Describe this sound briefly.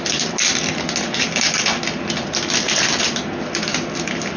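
Foil wrapper of a Magic: The Gathering draft booster pack being handled and torn open: a run of crinkles and crackles.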